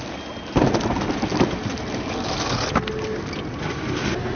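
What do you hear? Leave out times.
Airport security X-ray conveyor carrying a plastic bin, heard from inside the bin: a steady rumbling of the belt and rollers.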